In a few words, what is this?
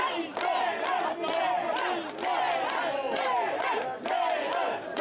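crowd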